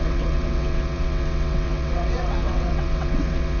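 Steady electrical mains hum, a low buzz with a ladder of overtones, carried by the sound system or recording chain.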